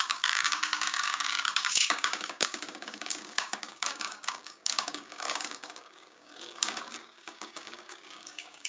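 Two Beyblade spinning tops, Victory Valtryek and Xeno Xcalius, whirring and scraping around a plastic basin, with rapid rattling clicks as they clash. The sound eases off about two-thirds of the way through as the tops slow, then picks up again in a burst of clatter near the end.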